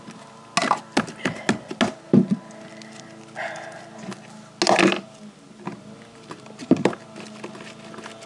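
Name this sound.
knocking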